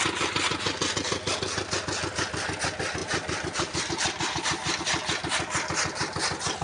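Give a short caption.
Belt-driven chaff cutter running steadily, its spinning flywheel blades and feed rollers chopping dry fodder stalks in a rapid, even clatter.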